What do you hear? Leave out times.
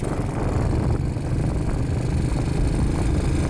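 Quad bike (ATV) engine running steadily as it is ridden along the sand.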